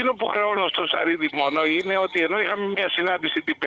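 Speech only: a person talking in Greek without pause, as heard in a radio broadcast.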